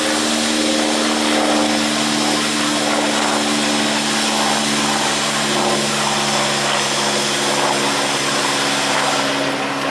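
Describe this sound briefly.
Steam tank locomotive (Ivatt Class 2 2-6-2T, 41298) and its carriages approaching slowly at low speed. A steady rumble of running gear and wheels carries long ringing tones that shift pitch a couple of times.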